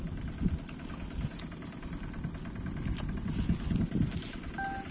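Low, uneven rumble of wind buffeting the phone's microphone, with a brief faint tone about five seconds in.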